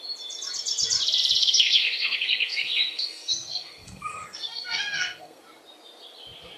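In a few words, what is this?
bird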